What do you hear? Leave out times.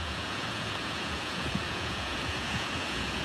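Ocean surf breaking and washing up a sandy beach: a steady rush of waves, with low irregular rumbles of wind on the microphone.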